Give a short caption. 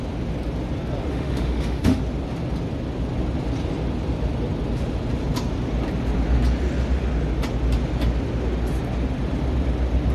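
Chopped chicken cooking on a food cart's flat-top steel griddle, with a dozen or so sharp clicks and scrapes of a metal spatula against the steel, over a steady low rumble.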